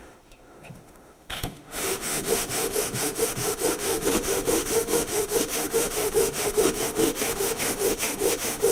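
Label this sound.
abrasive paper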